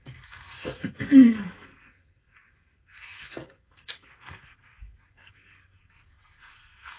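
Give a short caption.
Sticker sheets rustling and stickers being peeled from their backing and pressed onto planner pages, in scattered scratchy bursts.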